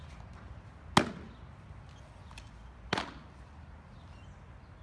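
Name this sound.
baseball glove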